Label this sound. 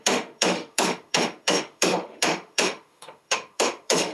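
hammer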